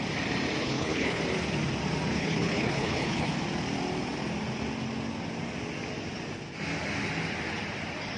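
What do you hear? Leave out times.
Steady road-traffic noise.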